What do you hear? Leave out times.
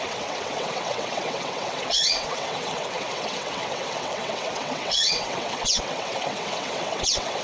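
Double-collared seedeater (coleiro) calling.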